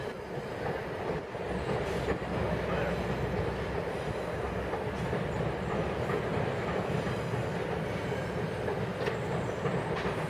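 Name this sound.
train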